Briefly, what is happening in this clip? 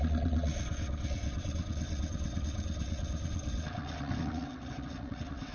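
The 2006 Honda Pilot's J35 V6 being cranked over by the starter in long stretches, with short pauses between attempts, turning over without catching. Typical of a no-start for which a failing fuel pump is suspected.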